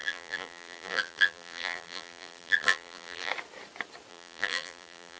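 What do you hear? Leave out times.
Homemade valve spring compressor being levered down onto a valve spring on a Honda CBR1000F cylinder head: irregular light metal clicks and taps, a few with a short ring, as the tool shifts and seats on the spring retainer.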